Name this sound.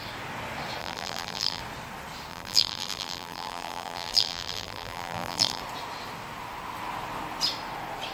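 sparrow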